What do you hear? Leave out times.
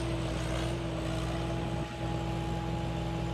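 Rice combine harvester running steadily under load as it cuts and threshes, engine and machinery with a dense mechanical din.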